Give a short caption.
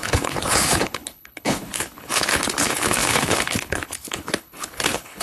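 Plastic-wrapped cardboard blind box being unwrapped and opened, with crinkling and tearing throughout.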